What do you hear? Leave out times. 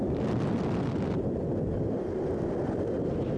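A 2007 Triumph Sprint ST 1050 motorcycle riding at a steady cruising speed: loud, even wind rush over the microphone mixed with engine and tyre noise.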